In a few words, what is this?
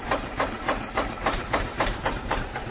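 tractor engine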